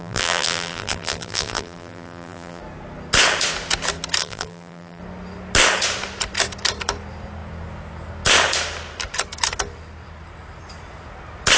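Five 22 LR rifle shots from a Vudoo Gun Works bolt-action rifle, spaced about two and a half to three seconds apart. Each shot is followed by a quick run of sharp clicks as the bolt is worked to chamber the next round.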